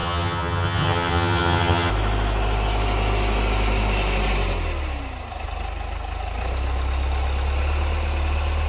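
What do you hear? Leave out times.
Massey Ferguson 50E backhoe's Perkins diesel engine running, its note stepping up and down several times.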